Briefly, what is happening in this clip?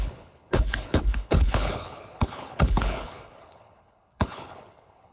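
Gunfire outdoors.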